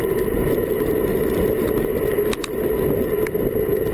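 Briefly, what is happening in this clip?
Steady, loud wind rushing over an action camera's microphone on a bicycle descending at about 30–40 km/h, with a few faint ticks.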